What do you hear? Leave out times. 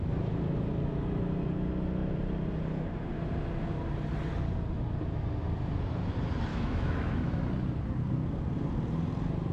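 Motorcycle engine running steadily while riding through city streets, its pitch rising and falling with changes in speed, with several brief rushing noises of traffic going by.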